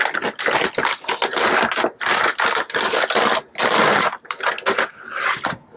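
Thin clear plastic bag crinkling and rustling in quick, irregular bursts as it is pulled off a part by hand, dying away about four and a half seconds in.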